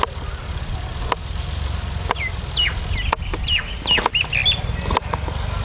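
Knife blade cutting through okra pods and knocking on a plastic cutting board: sharp taps about once a second. In the middle, a bird calls with a quick string of short falling chirps.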